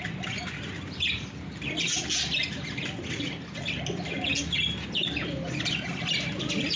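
Birds calling in short high chirps and squawks, one every second or so, with faint low cooing from domestic pigeons beneath them.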